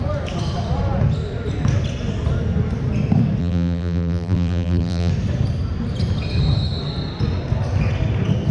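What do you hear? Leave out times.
Echoing gym ambience at a basketball game: a basketball bouncing on the hardwood floor, short high-pitched sneaker squeaks, and indistinct voices of players and spectators.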